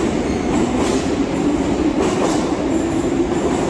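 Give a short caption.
81-717-type metro train accelerating away from the platform, its traction motors whining and rising steadily in pitch.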